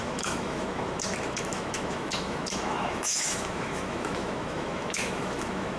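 Eating sounds: a plastic spoon clicking now and then against a small cup of kimchi stew, with a short slurp from the spoon about three and a half seconds in.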